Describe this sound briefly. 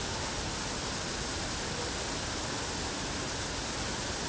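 Steady rush of running water, an even hiss across all pitches with a low rumble under it that never lets up.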